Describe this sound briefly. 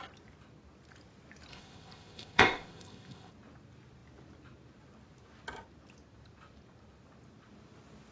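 Sharp clinks of kitchenware.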